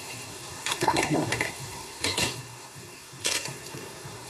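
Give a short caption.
Metal kitchen tongs clinking against a stainless steel pot and the metal pieces soaking in it.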